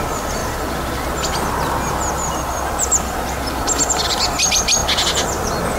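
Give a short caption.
Small songbirds chirping faintly.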